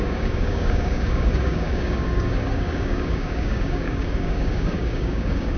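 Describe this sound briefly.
Steady low wind rumble on the microphone of a bicycle being ridden, mixed with the hiss of its tyres on the road.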